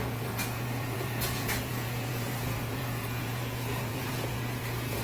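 Steady low mechanical hum, like a running fan or motor, with a few faint handling clicks.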